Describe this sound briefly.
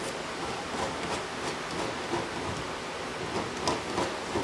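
Spin welding polyethylene: a spinning plastic filler rod is pressed against the polyethylene water tank so that friction heats and melts it into the surface. It makes a steady, rough, crackling scrub.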